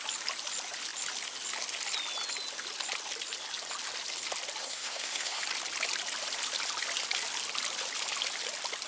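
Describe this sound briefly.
Small birds chirping in short falling calls, with a rapid high trill, over a steady rush of running water.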